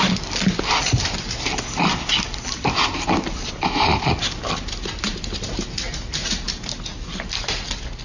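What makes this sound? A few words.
dog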